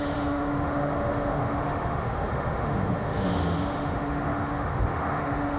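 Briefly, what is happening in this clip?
Loud, steady idling hum from an unidentified source outside: a constant drone with a low steady tone running through it. The person recording rules out a generator.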